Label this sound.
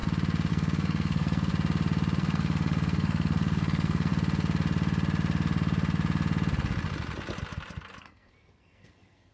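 pressure washer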